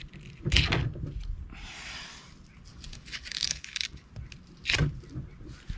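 Fillet knife cutting and scraping through a bluefin tuna towards the spine, with scattered light ticks and two knocks, about a second in and about five seconds in.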